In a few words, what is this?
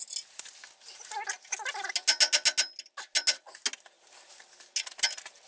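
ratchet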